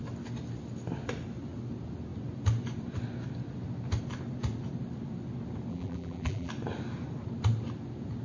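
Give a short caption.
Small knife blade scraping and clicking against the plastic housing of a hand blender: faint, irregular clicks and short scrapes.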